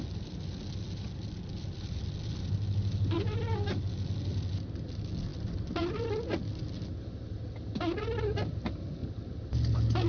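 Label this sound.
windshield wiper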